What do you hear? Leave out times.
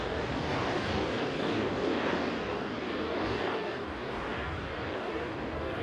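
Engine Alliance GP7200 turbofans of an Emirates Airbus A380-861 running at approach power as the airliner passes close by.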